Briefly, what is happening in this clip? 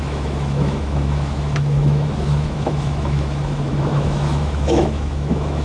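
Outboard motor running steadily at trolling speed, with water rushing along the hull and wind on the microphone. A few short knocks and clatters on deck.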